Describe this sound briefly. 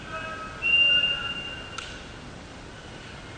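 Indoor volleyball.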